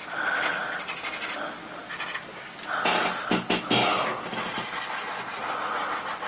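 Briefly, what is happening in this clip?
Graphite pencil shading on the journal's paper: soft, uneven scratching and rubbing strokes.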